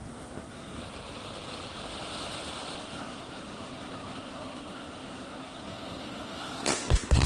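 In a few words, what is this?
firework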